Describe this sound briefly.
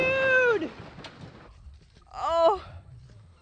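Storm-damaged, century-old wooden barn collapsing.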